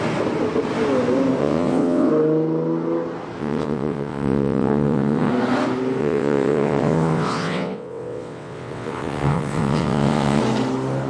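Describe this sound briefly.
V8 engines of Chevrolet Corvettes and a Ford Mustang GT accelerating hard, their loud exhausts climbing in pitch again and again as they pull through the gears. There are two long runs of acceleration with short lulls between them.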